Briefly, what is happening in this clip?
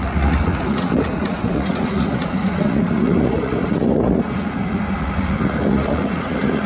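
Volvo wheeled excavator's diesel engine running steadily as it works.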